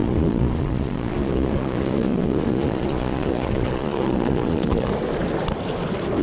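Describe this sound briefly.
Surf breaking and washing up a sandy beach.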